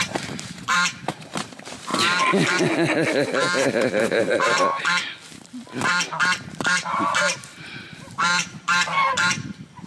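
A white domestic goose honking in short repeated calls, with a long rapid run of calls from about one and a half to four and a half seconds in.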